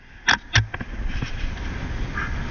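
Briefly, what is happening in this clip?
Mountain bike riding down a rocky singletrack: tyres rolling over loose stones, the bike's chain and frame rattling, with many sharp knocks from impacts, and wind noise buffeting the camera microphone.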